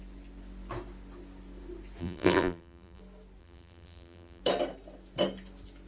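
Metal kitchen tongs clanking against a frying pan as a crumbed chicken schnitzel is turned in shallow oil, over a steady low sizzle of the frying. There are four clanks: one about half a second in, the loudest about halfway through, and two close together near the end.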